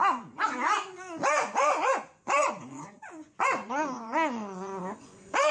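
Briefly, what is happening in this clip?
Dogs play-fighting, a beagle and a Labrador puppy.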